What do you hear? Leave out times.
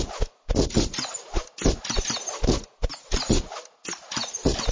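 Rapid, irregular thuds of arrows striking an archery target and the ground, coming in clusters with short gaps between them.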